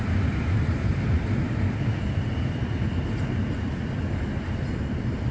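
South Western Railway Class 450 Desiro electric multiple unit running away over the tracks, its low rumble slowly fading as it recedes.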